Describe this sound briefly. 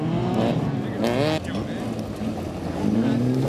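Rally car engines on a dirt slalom course, revved hard and backing off again and again through gear changes and corners, so the engine note keeps climbing and dropping in pitch.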